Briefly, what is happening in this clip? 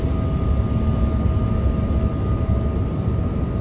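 Engine and cabin noise from inside a vehicle moving across an airport apron: a steady low rumble with an engine hum that swells and fades several times and shifts slightly in pitch.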